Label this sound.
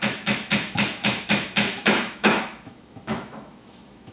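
knocking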